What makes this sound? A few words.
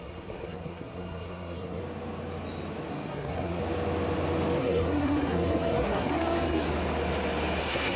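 train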